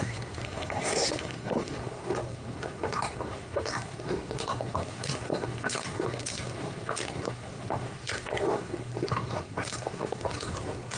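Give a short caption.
Close-miked chewing and biting of puri (deep-fried Indian flatbread) soaked in curry, eaten by hand: an irregular, steady run of short sharp mouth clicks and smacks.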